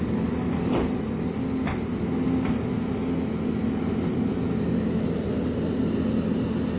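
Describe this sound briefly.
Steady jet-turbine noise on an airport ramp: a low drone under a constant high whine, from an aircraft's engine or auxiliary power unit.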